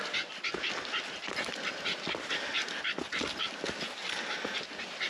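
A Shiba Inu panting while climbing a mountain trail, with irregular footstep scuffs and clicks on the rocky ground.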